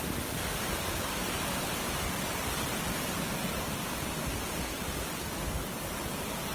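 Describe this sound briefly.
Surf from a rough sea breaking and washing up a sandy beach: a steady rushing hiss of foam and water.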